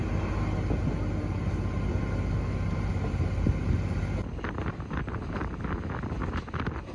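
Cabin sound of a KiHa 40 diesel railcar under way: the diesel engine's steady drone and running noise. About four and a half seconds in it changes abruptly to gusty wind buffeting the microphone through an open window.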